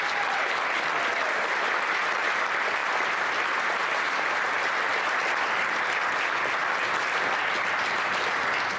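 Congregation applauding: dense, steady clapping from a large crowd that dies away near the end.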